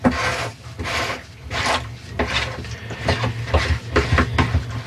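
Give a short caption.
Plastic bowl of a freshwater pump's inline strainer being unscrewed by hand through a rag: the threads and rag rub and scrape in short, irregular strokes.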